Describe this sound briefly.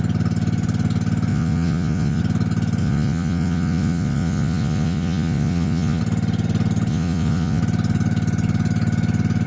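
Motorized outrigger boat (pumpboat) engine running steadily and loudly, heard from on board while under way.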